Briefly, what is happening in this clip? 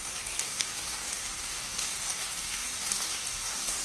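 Hot water poured onto rice and prawns frying in a hot pan, which sizzles and hisses.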